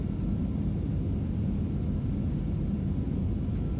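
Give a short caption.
Steady, even low rumble of a commercial airliner's engines.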